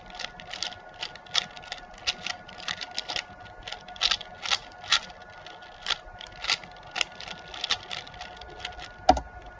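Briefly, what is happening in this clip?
Plastic turning clicks of a stickerless QiYi Valk 3 3x3 speedcube being turned fast, in irregular rapid bursts of clacks.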